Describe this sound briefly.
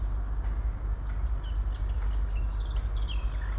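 Outdoor ambience: a steady low wind rumble on the phone's microphone.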